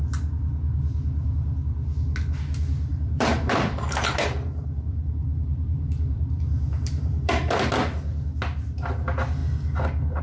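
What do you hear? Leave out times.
Clicks and knocks of hand tools and a cable being handled on a wooden workbench, over a steady low hum.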